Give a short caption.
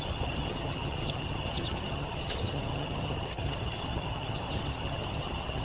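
Short, high chip notes from sparrows feeding, scattered through.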